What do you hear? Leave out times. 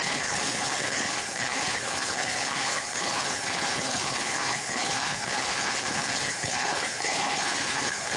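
Two-stroke chainsaw running at low speed.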